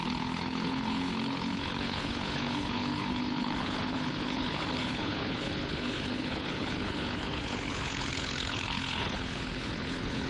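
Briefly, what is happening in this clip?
Onboard sound of a Briggs & Stratton LO206 single-cylinder four-stroke kart engine racing, its pitch rising and falling slowly with the throttle through the corners. The engine of another kart running close ahead is mixed in.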